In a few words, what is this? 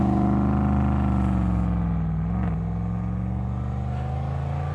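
truck engine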